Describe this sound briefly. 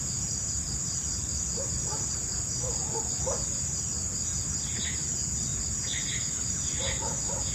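Evening chorus of crickets and other insects: a steady, high-pitched pulsing trill over a low steady rumble.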